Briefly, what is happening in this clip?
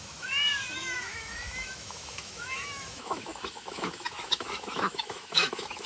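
Domestic cat meowing repeatedly.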